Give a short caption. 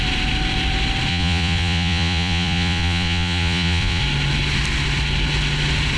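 Sport motorcycle cruising at highway speed: a steady engine drone whose pitch shifts slightly a few times, under a loud, even rush of wind noise.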